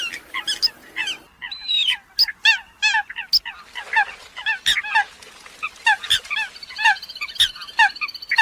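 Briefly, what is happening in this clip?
Eurasian coots calling: a dense, continuous run of short, sharp honking and popping calls from several birds.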